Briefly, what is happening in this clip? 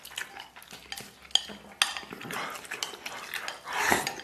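Wooden chopsticks clicking and scraping against a ceramic bowl as rice mixed with tofu and egg is shovelled into the mouth, with chewing between the bursts of clicks.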